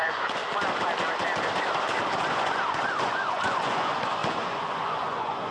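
Police sirens wailing with quick rising and falling pitch, overlaid by a rapid run of gunshots from about half a second in until near the end.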